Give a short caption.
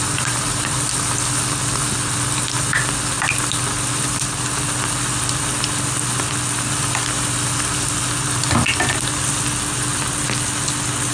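Jalebi batter deep-frying in hot oil: a steady sizzle with frequent sharp pops and crackles. A faint steady hum runs beneath.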